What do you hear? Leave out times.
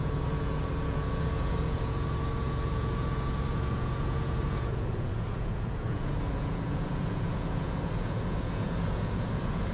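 Peterbilt 379 semi-truck's diesel engine running steadily, a loud continuous low rumble that shifts a little in pitch a few times.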